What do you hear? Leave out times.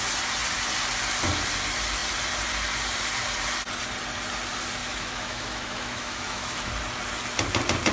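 Small pieces of chicken sizzling in a nonstick frying pan over high heat, a steady frying hiss.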